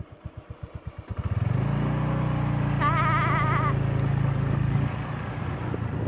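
Motorcycle engine pulsing slowly at low revs, then picking up about a second in to a louder, steady drone as the bike rides along. A brief wavering high-pitched sound lasts about a second, a little after two and a half seconds in.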